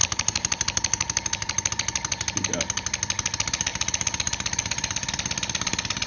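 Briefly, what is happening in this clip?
Scratch-built model horizontal steam engine running fast.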